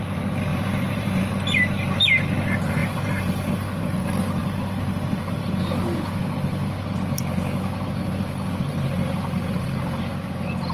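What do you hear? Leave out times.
Mahindra tractor's diesel engine running steadily under load while pulling a high-speed cultivator, heard from a distance and slowly fading as it moves away. A few short high bird chirps come through.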